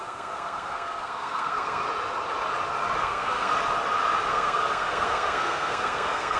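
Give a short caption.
Pesa Elf 2 (27WEb) electric multiple unit passing.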